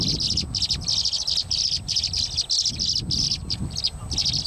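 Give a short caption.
Tree swallows chirping and twittering in a dense, almost unbroken chorus, with low wind rumble on the microphone.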